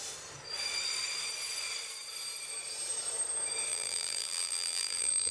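Brakes of the X4545 'Caravelle' diesel railcar squealing as it slows into the station: a steady, high-pitched squeal of several tones, the characteristic brake noise of these railcars. It starts about half a second in and cuts off at the end.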